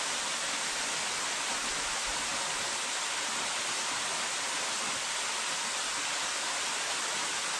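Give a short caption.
A small waterfall falling down a rock face into a shallow plunge pool: a steady, even rush of water with a strong hiss.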